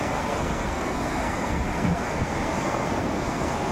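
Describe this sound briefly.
Black Sea surf: small waves breaking and washing up a pebble beach in a steady wash.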